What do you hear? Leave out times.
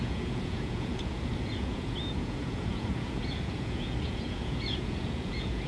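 Birds chirping: many short, high calls repeating at irregular intervals over a steady low rush of background noise.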